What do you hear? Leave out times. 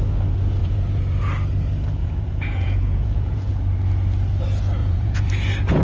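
Off-road vehicle engines.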